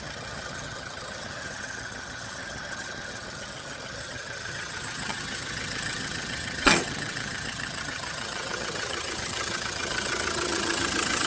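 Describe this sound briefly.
The diesel engine of a 2005 Ford Transit van idling steadily.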